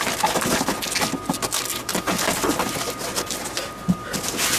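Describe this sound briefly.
Cardboard box and packing material being handled and opened, with irregular rustling and scraping broken by sharp clicks and knocks.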